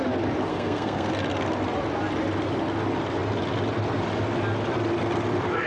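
Dirt-track modified race car engines running together as the cars circle the track: a loud, steady drone.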